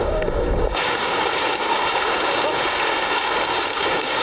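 Muffled underwater rumble of an Asian elephant stirring up the riverbed. About a second in it cuts to steady splashing and rushing water as the elephant's trunk churns the river surface.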